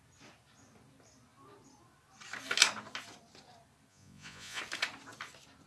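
Paper rustling as the pages and cover of a handmade paper notebook are handled and turned: two brief rustles, the louder one about two and a half seconds in and another around five seconds in.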